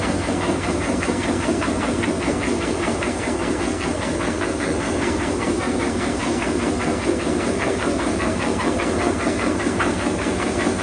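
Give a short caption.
Hotpoint NSWR843C washing machine running mid-cycle: a steady machine hum with a fast, even pulsing.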